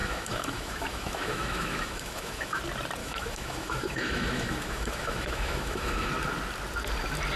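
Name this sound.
scuba bubbles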